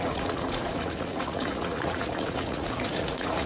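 Curry cow foot stew bubbling steadily in a metal pot on the stove, a continuous fine crackle of small popping bubbles.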